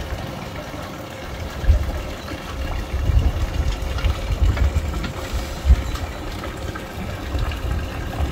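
Water running steadily into a swimming pool from the return jet fed by a solar-powered pool pump. From about one and a half seconds in, low gusts of wind bump on the microphone.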